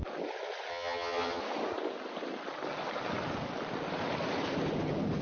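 Sea waves washing and splashing against the rocks at the foot of a seawall, with wind buffeting the microphone; the wind rumble grows stronger about halfway through.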